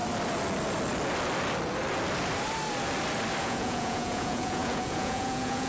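Small FPV drone's motors whining, heard through the onboard camera's microphone over loud rushing wind noise. The motor pitch dips about a second in and climbs back near the three-second mark, then holds steady.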